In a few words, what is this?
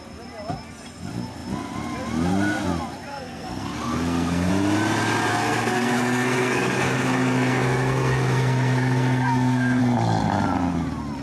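car engine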